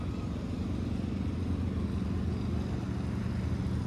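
An engine running steadily, a low even hum, heard over general street noise.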